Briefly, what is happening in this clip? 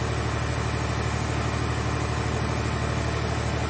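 Scrap car baler's hydraulic power unit running with a steady low drone while the press crushes a car body.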